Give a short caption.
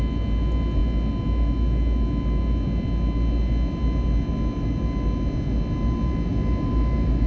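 Cabin noise of an Airbus A321neo climbing after takeoff, heard from a window seat by the wing: its CFM LEAP-1A turbofans running at climb power as a steady low rumble, with a steady high whine over it.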